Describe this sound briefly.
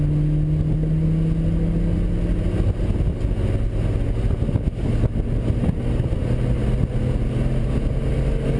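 Nissan 300ZX Z32's twin-turbo V6 heard from inside the cabin, driving hard on track. Its revs climb and fall back several times over a steady rush of road and tyre noise.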